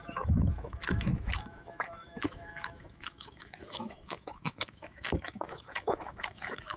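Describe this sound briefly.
Close-up eating sounds: sharp wet clicks and lip smacks of someone chewing and biting grilled chicken and rice, coming quickly and unevenly.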